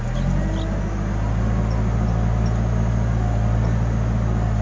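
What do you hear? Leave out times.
Case N Series backhoe loader's diesel engine running steadily.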